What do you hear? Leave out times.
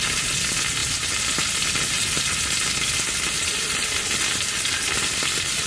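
Skewered chicken thigh pieces sizzling steadily on a small camping grill, with a few faint pops.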